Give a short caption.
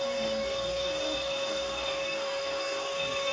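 DIY CNC router running: the router spindle gives a steady high whine while the stepper motors sing in short tones that step up and down in pitch as the gantry moves.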